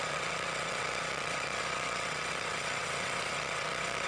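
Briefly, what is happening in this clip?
Small gas engine of a log splitter catching and running on its first start after sitting all winter.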